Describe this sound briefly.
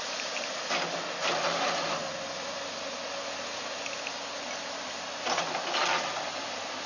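Komatsu PC200LC-8 excavator's six-cylinder diesel engine running steadily with its hydraulics as the boom and bucket are worked, broken by several short, loud clanks.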